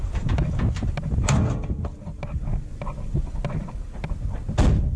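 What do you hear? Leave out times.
Low rumble of handling noise on a handheld microphone, with scattered clicks and knocks.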